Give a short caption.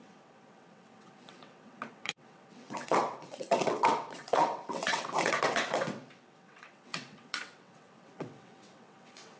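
Plastic sport-stacking cups clattering in rapid runs of taps as they are stacked up into pyramids and collapsed back down on a stacking mat.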